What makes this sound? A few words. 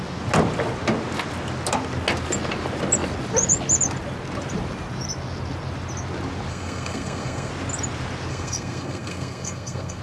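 wheelbarrow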